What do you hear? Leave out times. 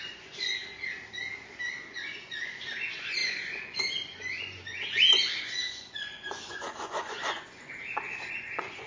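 A rough hand-held stone rubbed back and forth over a flat bar wet with water: a wet rasping scrape in repeated strokes, working ground black pepper off the bar into the water.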